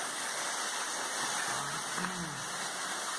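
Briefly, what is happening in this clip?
Steady rush of falling water from the grotto's small man-made waterfalls.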